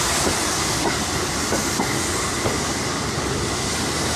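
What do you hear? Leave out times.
Steam locomotive pulling away with its cylinder drain cocks open, giving a steady loud hiss of escaping steam.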